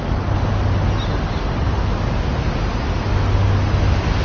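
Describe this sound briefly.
Wind rushing steadily over the microphone, an even hiss with a low rumble underneath.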